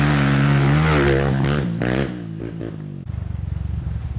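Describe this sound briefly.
Enduro dirt bikes riding past one after another, their engines revving up and down in pitch through the gears.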